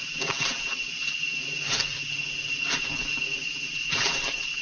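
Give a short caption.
Insects droning steadily at one high pitch, with scattered knocks and clicks over it.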